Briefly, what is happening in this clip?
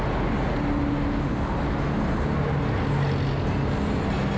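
Road traffic heard from a moving bicycle: passing jeepneys and cars give a steady engine hum under constant wind rush on the microphone.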